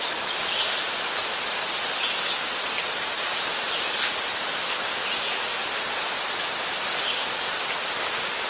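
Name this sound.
insect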